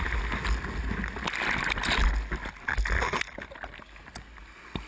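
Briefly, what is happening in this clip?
Sea water sloshing and splashing over a bodyboard and the waterproof housing of a board-mounted action camera, with a heavy low rumble of water and wind buffeting the microphone.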